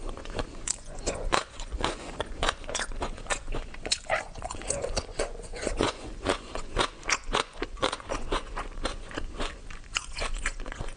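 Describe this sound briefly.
Close-miked eating of whole shell-on prawns: a dense, irregular run of crunching and crackling as the shells are bitten and broken, mixed with chewing.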